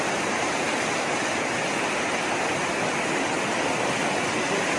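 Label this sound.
floodwater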